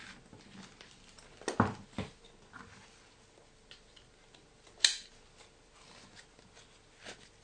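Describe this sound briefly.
Handling noises from an insulated food delivery backpack: nylon fabric and webbing straps rustling as the bag is turned and its straps are moved.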